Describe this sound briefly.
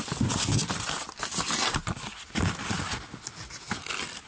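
A5 copy paper being folded and creased by hand: irregular crinkling and rustling as the folds are pressed, with a few sharper crackles.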